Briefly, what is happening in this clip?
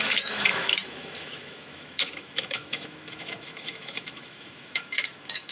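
Loosened steel lug nuts being spun off a car's alloy wheel by hand: a steady scatter of small metallic clicks and rattles, with a few louder ringing clinks as nuts knock together or are set down.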